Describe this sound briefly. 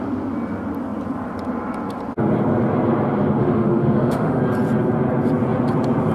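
Jet engines of a Boeing 737-700 (CFM56-7B) at climb power as the airliner climbs out overhead after take-off.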